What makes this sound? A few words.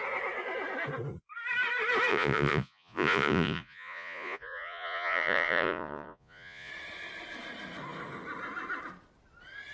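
horse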